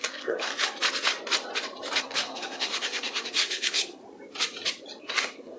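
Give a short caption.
A cloth rubbing quickly back and forth over sanded wooden cut-out letters, wiping the dust off.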